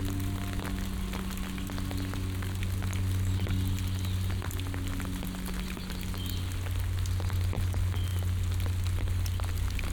Morasko, road towards the nature reserve - rain deflector
(binaural) crunch of rain drops falling from the trees on my umbrela. turbulent plane roar. wraped in a web of bird chirps.